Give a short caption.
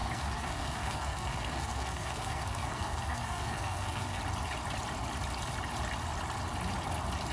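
Small garden waterfall: water pouring steadily from a spout over stones into a shallow stream, an even splashing trickle, with a low rumble underneath.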